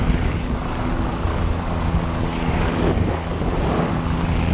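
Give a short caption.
Helicopter flying overhead.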